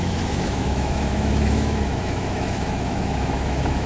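Inside the cabin of a 1979 Ford Granada 3.0 GL automatic on the move: its 3.0-litre V6 engine running with a steady low road rumble. A faint whine runs under it, which the driver can't place but suspects may be the differential.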